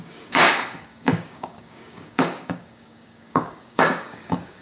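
Kitchen knife chopping a block of melt-and-pour soap base into small pieces and knocking on a plastic cutting board: a series of sharp, unevenly spaced knocks, about two a second.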